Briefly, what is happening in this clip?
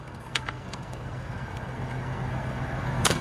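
Steady outdoor background noise with a low hum that slowly grows louder, and two short sharp clicks.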